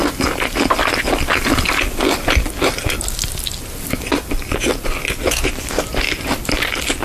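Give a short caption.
Close-miked eating of fried chicken coated in corn cheese sauce: a steady stream of crunching bites and chewing.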